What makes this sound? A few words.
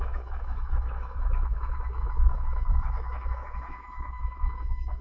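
background noise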